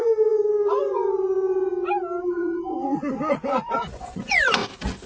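A schnauzer and the people in the car howling together: one long howl held about three seconds, slowly sliding down in pitch, then laughter and a short falling howl near the end.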